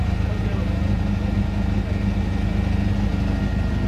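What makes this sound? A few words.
car engine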